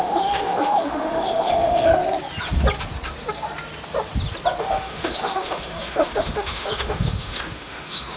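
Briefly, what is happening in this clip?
Chickens clucking while they peck at rice.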